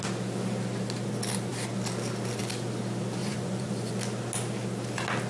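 Scissors cutting through folded duct tape: several faint, short snips spread through a few seconds, the clearest about four and a half seconds in, over a steady low hum.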